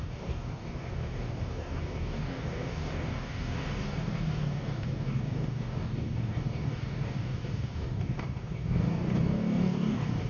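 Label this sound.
road traffic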